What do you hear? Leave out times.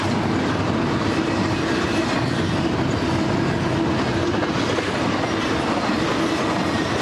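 Double-stack intermodal freight train rolling past, its loaded container well cars making a steady noise of steel wheels running on the rails.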